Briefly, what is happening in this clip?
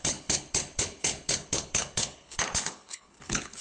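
Small hammer tapping a steel drift to drive the stainless pad pins out of a Suzuki Bandit's alloy rear brake caliper.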